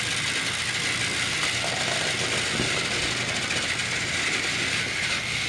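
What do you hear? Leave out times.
Battery-powered Trackmaster toy train motors whirring with a gear rattle as the engines run on plastic track.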